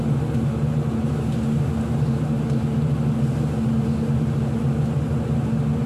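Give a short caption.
A few light clicks.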